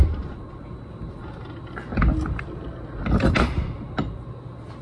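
Handling knocks of a steel maul head against the workbench and vise: a sharp knock at the start, a scuffing clunk about two seconds in, and a louder clatter with a sharp click about three and a half seconds in.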